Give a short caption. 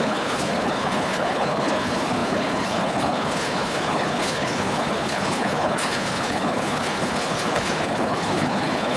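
Cabin noise of a Blue Bird CS transit bus travelling at highway speed: its Cummins ISC diesel running steadily under road and wind noise, with many small clicks and rattles.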